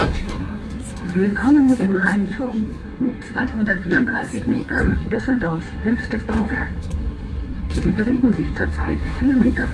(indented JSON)
{
  "title": "Unterbilk, Düsseldorf, Deutschland - Düsseldorf, Rheinturm, entrance and elevator",
  "date": "2012-11-22 14:20:00",
  "description": "Entering the Rheintower through a ticket gate and then entering the lift and moving upwards to the visitor platform. The sound of the ticket gate followed by the sounds of visitors, the sound of the elevator door and an automatic voice inside the lift.\nThis recording is part of the intermedia sound art exhibition project - sonic states\nsoundmap nrw - sonic states, social ambiences, art places and topographic field recordings",
  "latitude": "51.22",
  "longitude": "6.76",
  "altitude": "33",
  "timezone": "Europe/Berlin"
}